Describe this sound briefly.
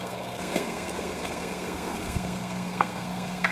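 Browned ground beef mixture sizzling gently in a stainless steel pan as it is stirred, with a steady low hum underneath. A few light clicks.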